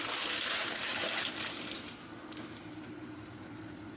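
Plastic packaging crinkling and rustling as a bagged item is handled, busiest in the first half and dying down about halfway through.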